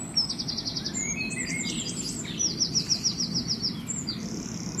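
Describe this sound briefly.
Songbirds singing and chirping over a low, steady background hum.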